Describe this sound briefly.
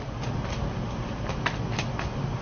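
A tarot deck being shuffled by hand: a scattering of short, soft card clicks and slaps over a faint steady low hum.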